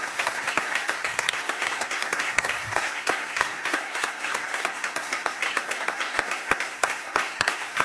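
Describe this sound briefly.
Audience applauding: steady, dense hand-clapping from a roomful of people.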